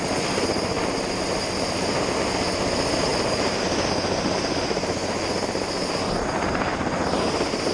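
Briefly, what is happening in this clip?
Sikorsky S-58T turbine helicopter hovering close by: a steady low rotor thrum mixed with a noisy rush.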